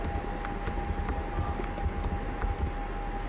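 Typing on a computer keyboard: a run of irregular keystroke clicks as a web address is entered, over a steady faint tone.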